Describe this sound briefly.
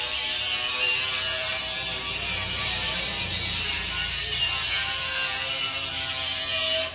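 Ryobi cordless angle grinder with a cut-off disc cutting through a steel drum: a steady whine over a loud hiss of grinding metal.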